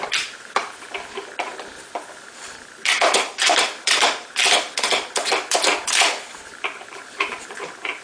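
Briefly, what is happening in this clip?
Plastic drawers of a dog casino treat puzzle clicking and clattering as a dog noses and pushes at them.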